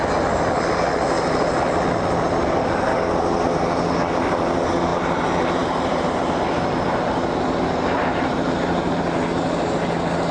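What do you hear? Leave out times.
Twin-turbine Eurocopter EC155 helicopter flying in low for a fast rolling landing: a steady rush of turbine and rotor noise, with humming tones from its Fenestron shrouded tail rotor.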